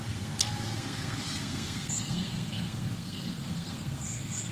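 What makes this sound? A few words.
ambience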